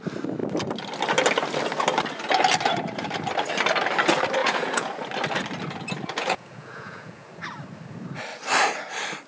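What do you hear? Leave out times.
A row of prayer wheels being spun by hand one after another, a dense rattling clatter of the wheels turning on their spindles.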